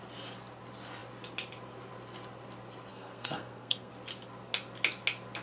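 Scattered light clicks and ticks from a small glass salt shaker being handled and twisted over a plastic mixing bowl, with a few more clicks in the second half over a steady low hum.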